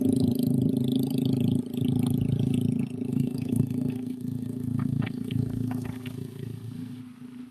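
A motor vehicle engine running close by, steady and loud, with a few sharp rattles past the middle, dying down near the end.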